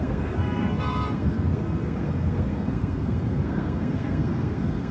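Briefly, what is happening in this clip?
Busy city street ambience.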